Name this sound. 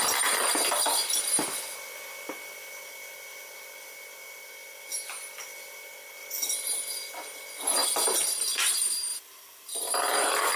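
toy ball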